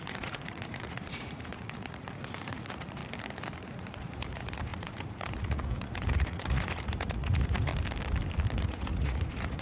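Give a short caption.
Rain falling on an open umbrella overhead, the drops striking it in a dense run of sharp ticks over the hiss of rain on wet pavement.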